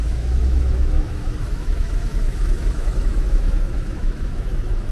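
City street ambience with a low, steady rumble.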